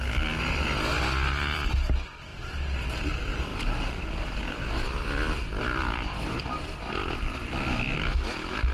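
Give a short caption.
Two-stroke TM 250 EN enduro motorcycle engine revving hard, its pitch rising and falling over and over as the rider races, with other dirt bikes running close by.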